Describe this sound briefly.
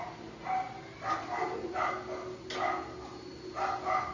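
A dog barking repeatedly in short barks, more than a dozen in all.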